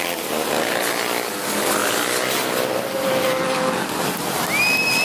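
A pack of racing three-wheelers (ATCs) accelerating hard past the camera off the start, several engines running together at high revs, their pitches rising and falling. A high steady engine note holds near the end.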